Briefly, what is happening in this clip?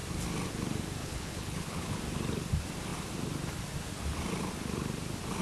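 Domestic cat purring softly and steadily.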